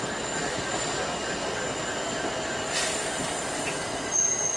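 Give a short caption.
Steel wheels of a moving passenger train squealing on the rails: a steady, high-pitched ringing over the rumble of the coaches.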